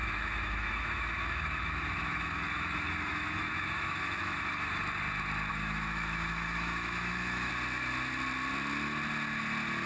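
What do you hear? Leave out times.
Pulling tractor's engine heard up close from its roll cage, running loud and hard.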